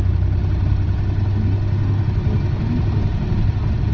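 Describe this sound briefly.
Running sound of an Isuzu Erga diesel city bus heard from on board: a steady low engine and road rumble as it drives.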